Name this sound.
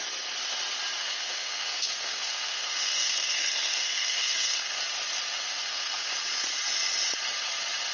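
bandsaw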